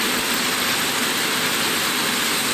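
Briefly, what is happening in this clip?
Heavy farm machinery engines running steadily.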